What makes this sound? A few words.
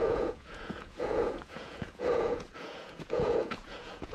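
breathing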